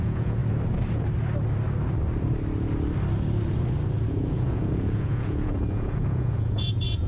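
Yamaha sport motorcycle running steadily in fifth gear at cruising speed, its engine drone mixed with wind noise on the microphone. About seven seconds in, a horn gives three quick toots.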